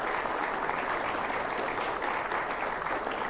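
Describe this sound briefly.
Audience applauding, loud and steady.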